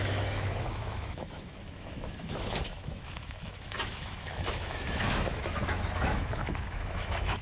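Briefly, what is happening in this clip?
Chevrolet Z71 pickup truck driving on a gravel dirt road: a steady engine drone with tyre and wind noise.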